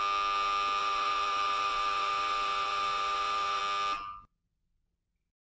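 An electric buzzer sounding one long, steady, harsh tone for about four seconds, starting abruptly and cutting off.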